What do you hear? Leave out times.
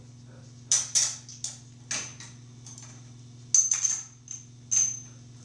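Heavy metal chain and cuffs clinking and rattling in irregular clusters as they are handled and locked to a metal folding chair, each clink ringing briefly. A steady low hum runs underneath.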